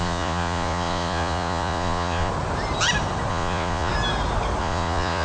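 Steady outdoor background hiss with faint, scattered small-bird chirps. A little past halfway through, one short, loud call from a waterbird.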